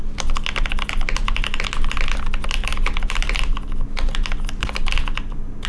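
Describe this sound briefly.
Continuous typing on a Love TKL mechanical keyboard fitted with lubed NOS Cherry MX Vintage Black linear switches, a polypropylene plate and ePBT keycaps.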